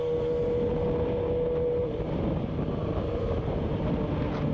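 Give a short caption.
Motor vehicle engine pulling through the gears on the road.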